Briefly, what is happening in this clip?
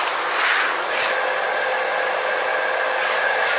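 A canister shop vacuum runs steadily, sucking up dust and cobwebs from the shed floor. Its tone shifts slightly a couple of times as the nozzle is moved.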